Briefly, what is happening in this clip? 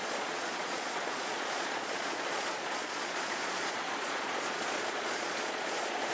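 Steady rush of a mountain stream cascading over boulders in white water.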